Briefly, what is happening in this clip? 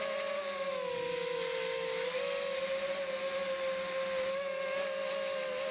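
FPV drone's Sunnysky 2300kv brushless motors on 3S spinning 5x3x3 three-blade propellers, heard from the onboard camera: a loud, steady whine that wavers up and down in pitch with the throttle.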